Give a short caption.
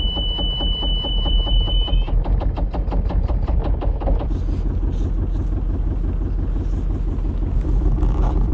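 Sailboat's engine running with an even low pulse.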